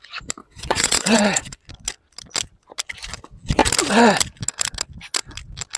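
Tennis racket striking the ball on forehand drives twice, about half a second in and about three and a half seconds in, each hit paired with the player's short grunt that drops in pitch. Fainter knocks of the ball and footsteps fall between the hits.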